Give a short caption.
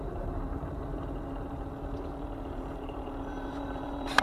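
Steady engine and road noise of a car in slow traffic, picked up by a dashcam inside the cabin, with a steady low hum.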